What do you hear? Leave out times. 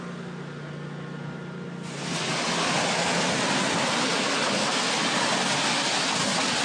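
A pressure washer's motor hums steadily.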